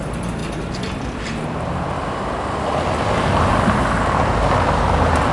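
City street traffic noise, with a passing vehicle swelling louder about halfway through.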